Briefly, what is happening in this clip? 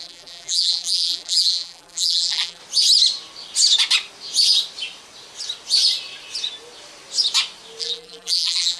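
House sparrows chirping at a nest box while an adult feeds its nestlings.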